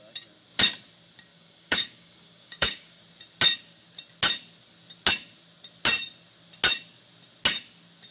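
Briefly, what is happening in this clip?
Hammer blows on a hot steel bar over an anvil, forging a hammer eye drift to its taper.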